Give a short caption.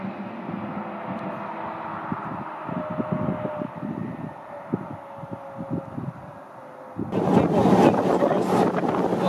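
Ferrari 430 Scuderia Spider 16M's 4.3-litre V8 approaching with rising revs and growing louder.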